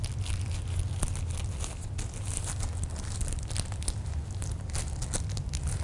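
Thin clear plastic protective sleeve crinkling faintly as a microneedling pen is slid into it and worked down by gloved hands, with many small irregular crackles.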